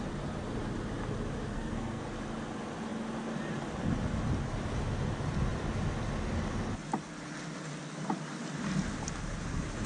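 Wind rumbling on the microphone and water lapping at a small boat's hull, with a few faint clicks as a freshly caught fish is unhooked. The low wind rumble drops out for a moment about seven seconds in.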